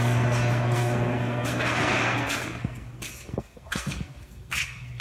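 A steady low mechanical hum that fades away about halfway through, followed by a few light taps and knocks of footsteps on a concrete walk.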